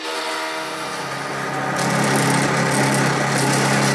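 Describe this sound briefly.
Wood lathe running with a steady motor hum while a turning gouge cuts a spinning wooden spindle, peeling off shavings with a rough scraping sound.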